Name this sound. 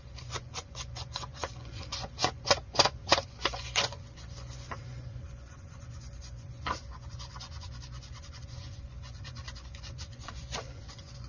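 ink blending tool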